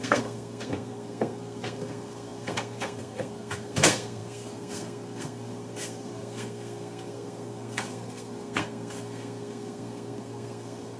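Side panel of a computer tower case being fitted back on: scattered clicks and light knocks as it is lined up and pressed into place, the loudest knock about three and a half seconds in, over a steady low hum.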